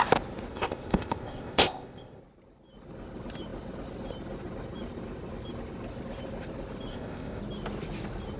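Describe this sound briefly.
Diesel truck engine running steadily, heard from inside the cab. A few sharp knocks and clicks cut through it.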